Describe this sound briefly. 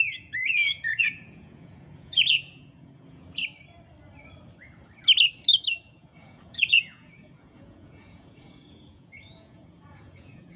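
Oriental magpie-robin (kacer) singing.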